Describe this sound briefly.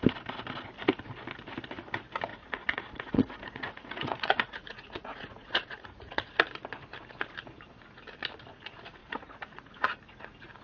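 Thin clear plastic container being handled by hand: scattered light clicks, taps and crinkles.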